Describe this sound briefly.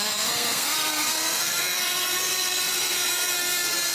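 Twin-cylinder Cox model two-stroke glow engine running at high speed with a steady high-pitched buzz.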